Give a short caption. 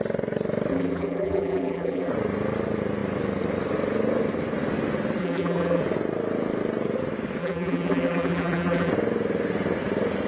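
Pulsar 200NS single-cylinder motorcycle engine running steadily while ridden slowly in traffic. Its exhaust sounds harsh and ugly because the silencer has come off the pipe.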